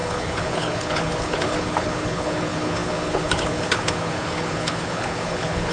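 Scattered light clicks and taps of hard plastic as a headlight housing with a retrofitted projector is handled, a few sharper clicks coming close together about three to three and a half seconds in. A steady hum runs underneath.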